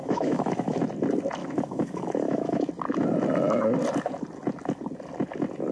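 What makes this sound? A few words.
stomach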